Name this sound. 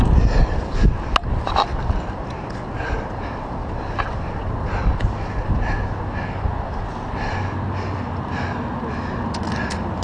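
wind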